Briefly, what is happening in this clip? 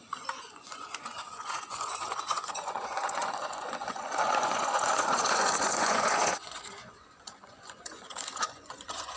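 Plastic toy backhoe loader being pushed and handled.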